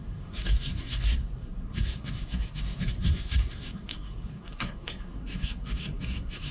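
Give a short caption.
Small steel rifle part being scrubbed by hand.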